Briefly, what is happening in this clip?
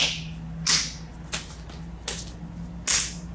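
Wing Chun pak sau slapping blocks.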